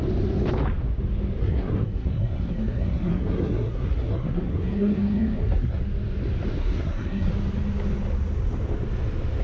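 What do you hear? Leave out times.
Steady wind rumble on a bike-mounted GoPro's microphone while riding in car traffic.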